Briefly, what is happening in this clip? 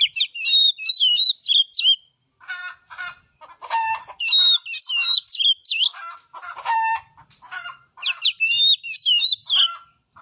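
Oriental magpie-robin singing.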